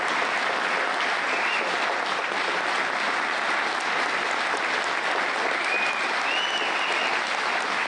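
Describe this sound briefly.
Audience applauding steadily, with a few short cheers rising above the clapping.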